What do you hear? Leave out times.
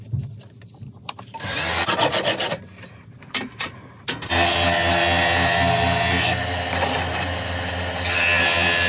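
Wood lathe running with a steady motor hum and a thin high whine, while sandpaper rubs against the spinning wooden turning in hissy bursts.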